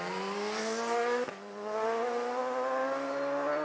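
Racing motorcycle engine accelerating hard, its pitch climbing, with a quick upshift about one and a half seconds in, then climbing again before the sound cuts off suddenly at the end.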